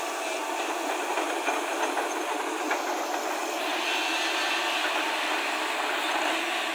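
JCB crawler excavator's diesel engine and hydraulics running under load as the boom and bucket move, a steady mechanical rumble with some clatter. About three and a half seconds in it grows brighter and more hissing.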